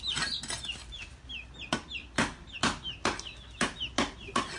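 Meat cleaver chopping through a whole trevally on a stone block: a run of about seven sharp blows, roughly two a second, starting about two seconds in. Chickens cluck and peep in the background throughout.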